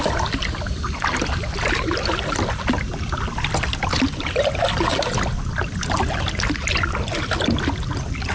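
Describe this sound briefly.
Kayak paddling.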